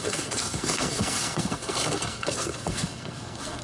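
A cardboard box being opened by hand and the magazines inside handled: irregular rustles, scrapes and light knocks of cardboard and paper, the sharpest about a second in.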